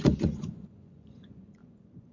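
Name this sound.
fish handling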